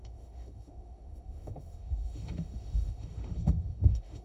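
Handling and movement noise close to the microphone: low rumbling thuds and rustling as a person settles back at a table, with a few sharp clicks of cards being picked up and handled. The thuds are loudest about three and a half seconds in.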